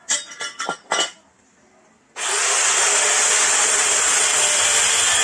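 A few clattering knocks of a metal part being handled, then about two and a half seconds in an electric power tool switches on and runs steadily with a harsh, abrasive hiss as it works on a motorcycle part.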